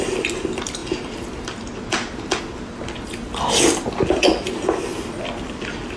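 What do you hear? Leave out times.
Close-miked mukbang eating sounds: fatty braised pork belly being bitten and chewed, in short irregular mouth clicks and smacks.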